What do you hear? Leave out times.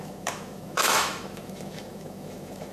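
Small plastic clicks and handling noise from servo lead connectors being worked onto a receiver's pins.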